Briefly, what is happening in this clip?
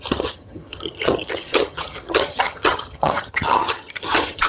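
Close-miked eating of noodle soup and kimchi.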